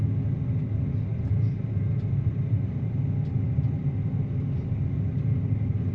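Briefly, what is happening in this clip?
Claas Axion 850 tractor's six-cylinder diesel engine running steadily under load while pulling a Kuhn Varimaster reversible plough through the soil: a constant low drone with a few faint ticks.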